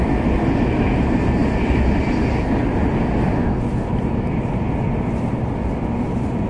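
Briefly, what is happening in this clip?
N700A Shinkansen cruising, heard from inside the passenger cabin: a steady rumble of running and wind noise, with a faint high whine that comes and goes.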